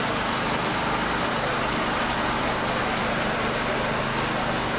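Steady road-traffic noise with a low engine hum.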